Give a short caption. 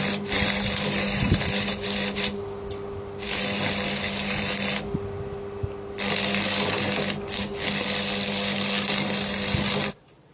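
Electric arc welding on a steel tube frame.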